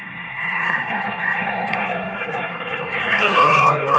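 A steady drone like aircraft engines, fading up over the first second and swelling louder near the end, with a few slowly wavering tones in it; it sounds like a played recording of warplanes accompanying a staged die-in.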